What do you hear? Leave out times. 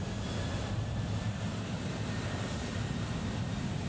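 Jet airliner engines heard as a steady, loud roar, with wind buffeting the microphone.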